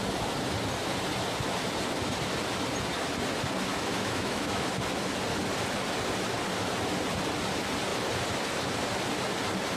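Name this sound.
river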